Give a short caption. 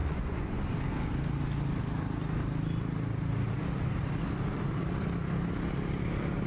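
Wind rushing over a handlebar-mounted action camera's microphone while cycling in traffic, mixed with the engines of nearby motorcycles and cars.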